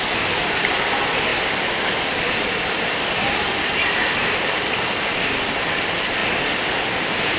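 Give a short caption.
A steady, even background rush with indistinct murmuring voices, no single sound standing out.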